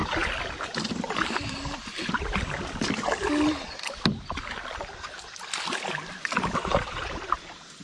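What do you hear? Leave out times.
Kayak paddle strokes: the blades of a double-bladed paddle dipping and swishing through the river water on alternating sides in a steady run of strokes.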